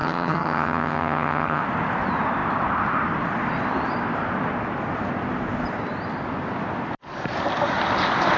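Outdoor lakeshore ambience: a steady rush of wind and choppy water, with a short bird chirp every couple of seconds. The sound cuts out abruptly about six and a half seconds in and resumes with a similar steady rush.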